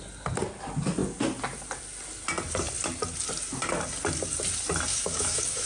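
Sliced garlic sizzling in olive oil in a stainless steel pot on low heat, with a wooden spoon stirring and knocking against the pot. The sizzle and clatter get louder and busier in the second half.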